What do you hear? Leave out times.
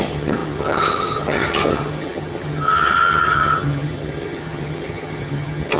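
A few small, sharp clicks of a lock pick and tension tool working in the pin-in-pin core of a Mul-T-Lock C16 padlock, with two whistling breaths through the nose in between.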